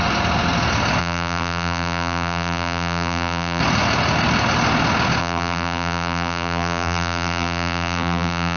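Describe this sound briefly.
Caterpillar 3116 six-cylinder turbo diesel of a school bus running.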